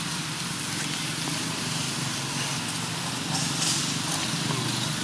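A steady low motor hum, like an engine running at idle, with faint crackles of dry leaf litter as the macaques move and feed.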